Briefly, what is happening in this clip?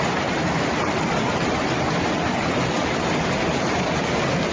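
Clear mountain stream rushing and splashing over rocks: a steady, full water noise.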